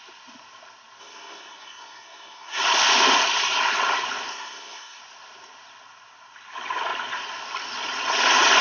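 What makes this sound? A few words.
sea waves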